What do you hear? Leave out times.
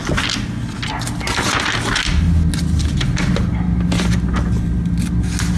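Pages of a large paperback National Electrical Code Handbook being flipped and turned by hand: a series of short papery swishes and rustles.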